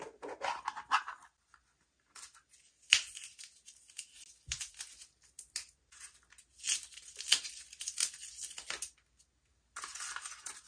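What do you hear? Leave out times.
Slime and makeup being handled by hand in bursts of squishing, tearing and crinkling sounds, separated by short pauses.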